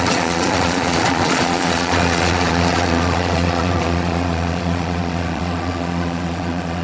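Rice combine harvester's engine and threshing machinery running steadily as it cuts through the paddy, growing somewhat fainter over the last few seconds as it moves away.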